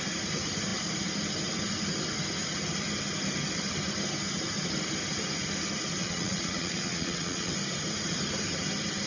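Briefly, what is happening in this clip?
Bathroom tap running steadily into the sink.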